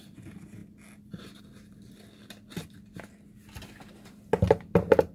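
Small handmade paper gift packaging being handled: soft rustling and faint clicks, then a quick run of louder knocks and clatter near the end.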